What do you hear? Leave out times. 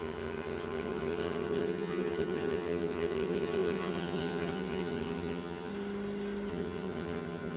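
Belt-driven husk grinding machine running steadily under its electric motor: a continuous whine over a grinding rush.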